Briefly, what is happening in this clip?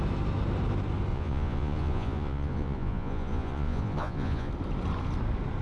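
Honda Click 125i scooter under way, its single-cylinder engine running steadily beneath wind and road noise.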